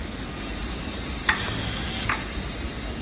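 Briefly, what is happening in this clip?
Tabletop wire-flag labeling machine clicking as it applies labels.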